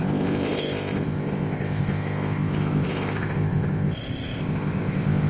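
Many motor scooters and cars running in slow, dense traffic through flood water, a steady mix of engine noise. A brief high tone sounds about four and a half seconds in.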